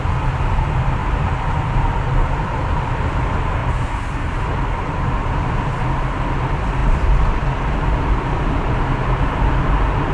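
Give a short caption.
Steady road and engine noise of a car driving, with a steady tone running underneath.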